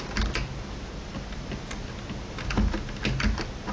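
Computer keyboard and mouse clicks, scattered: a few taps near the start and a quick run of clicks in the last second and a half, over a faint steady hum.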